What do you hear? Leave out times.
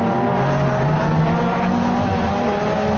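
Several small hatchback race cars racing on a mixed dirt-and-tarmac circuit, their engines revving hard. The overlapping engine notes keep rising and falling in pitch as the cars accelerate, shift and brake for the corners.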